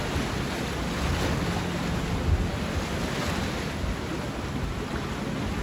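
Sea surf washing steadily on the shore, with a sea breeze gusting on the microphone in several short low rumbles.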